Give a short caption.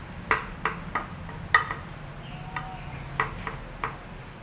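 Wooden spatula scraping and knocking stir-fried chicken and broccoli out of a wok into a glass food container, with irregular clinks and taps of spatula and pan against the glass.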